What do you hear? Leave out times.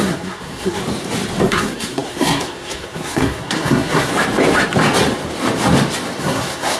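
Basenji dogs wrestling and scrambling over a sofa and dog beds.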